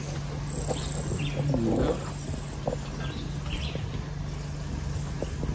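Insects trilling, short high-pitched pulsing chirps repeating about every second, over a low steady vehicle engine hum.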